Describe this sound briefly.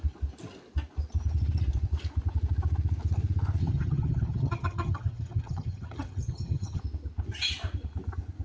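Small motorbike engine starting and running with a quick low pulse.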